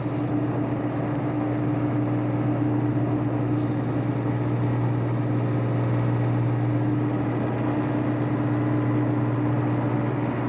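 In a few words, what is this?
belt sander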